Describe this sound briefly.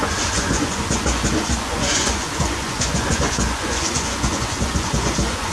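Pencil writing on paper: faint, irregular scratching strokes as figures are written.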